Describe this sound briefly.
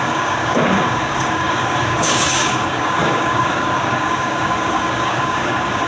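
Polar 115 guillotine paper cutter running with a steady hum while stacks of paper are pushed and knocked into place on its table.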